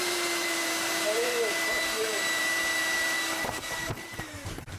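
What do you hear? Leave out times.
A yellow canister wet/dry shop vacuum switched on: its motor spins up with a rising whine.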